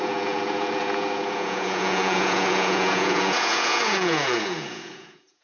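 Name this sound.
blender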